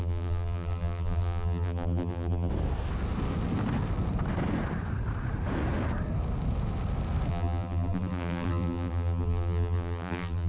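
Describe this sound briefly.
Wind buffeting the microphone.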